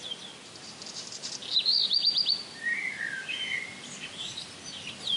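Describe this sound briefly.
Songbirds singing: short warbling phrases.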